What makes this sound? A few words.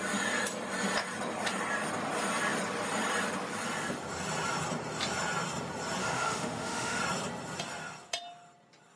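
lathe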